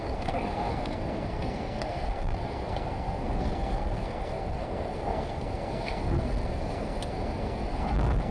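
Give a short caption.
Wind buffeting the microphone high on a skyscraper roof edge.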